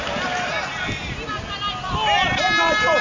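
Players and spectators shouting at a football match as an attack builds. Near the end the shouts turn into long, held calls as a shot goes in for a goal.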